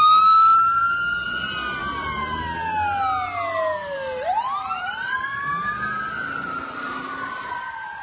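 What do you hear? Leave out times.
Police car sirens from several pursuing patrol cars wailing at once, their rising and falling sweeps overlapping.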